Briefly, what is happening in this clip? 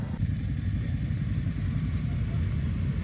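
Several motorcycle engines idling and running together: a steady, loud low rumble.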